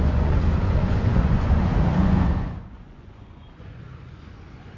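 Loud road traffic noise from a busy street, an even rush heaviest in the low end. It drops off abruptly a little past halfway to a faint low hum.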